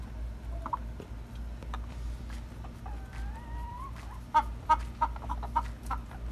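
Domestic hens clucking softly as they feed, with one drawn-out call rising in pitch about three seconds in and a quick run of sharp, louder clucks a little after.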